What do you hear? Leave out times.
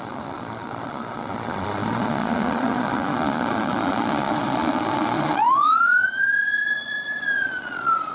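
Pierce fire engine pulling out, its diesel running.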